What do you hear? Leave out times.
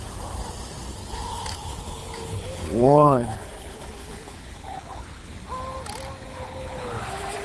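Small brushless electric motor of a 12-inch RC micro hydroplane, whining faintly and coming and going as the boat runs laps around the buoys.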